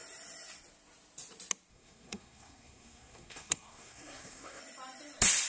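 A Predator Mahameru full-CNC bullpup PCP air rifle fires a single shot near the end, a sharp crack that is the loudest sound here. A couple of faint clicks come before it.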